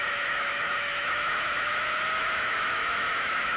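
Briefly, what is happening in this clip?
Dirt-track street stock race car's engine running hard at racing speed, heard from the car's own rear deck, loud and steady with its pitch drifting slightly up and down.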